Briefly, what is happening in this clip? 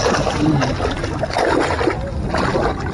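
A hooked fish thrashing and splashing at the water's surface by the bank as it is brought in, in irregular splashes.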